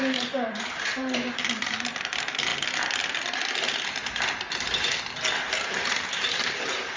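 Many marbles rolling and clattering down a marble run: a dense, continuous rattle of small clicks.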